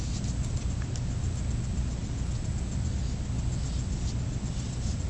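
Steady low background rumble, even throughout, with a few faint ticks above it.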